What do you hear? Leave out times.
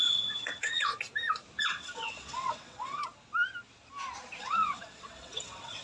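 Newborn puppies, about two days old, squeaking while nursing: many short, high cries that rise and fall.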